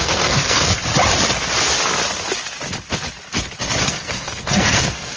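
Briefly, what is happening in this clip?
Nylon tent fabric and clothing rustling in irregular bursts, with scuffs and small knocks, as a person crouches and shifts through the tent door.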